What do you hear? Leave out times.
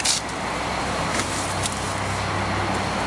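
Steady low rumble of a car and parking-lot surroundings, with several short rustles as someone shifts about in a car's open driver's seat with papers.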